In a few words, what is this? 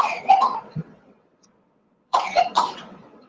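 cough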